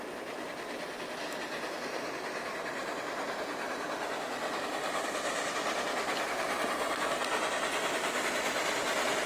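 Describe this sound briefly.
Steam locomotive, a 2-8-2 Mikado, approaching with its passenger train and working, the sound growing slowly louder.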